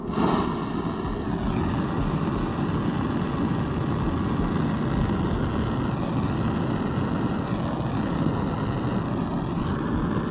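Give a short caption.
Handheld butane canister torch being lit.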